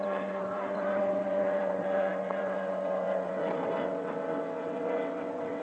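Distant radio-controlled model airplane's motor droning steadily at full throttle, a faint hum whose pitch sags slightly about halfway through as the plane flies past.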